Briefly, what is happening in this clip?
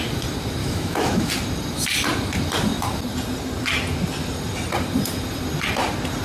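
Rattan arnis stick swung through a combination of strikes: irregular short swishes and taps, with feet shifting on a tiled floor.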